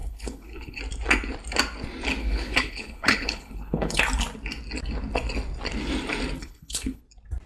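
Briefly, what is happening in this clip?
Close-miked chewing of a mouthful of pizza crust: an irregular run of wet mouth clicks and crackles.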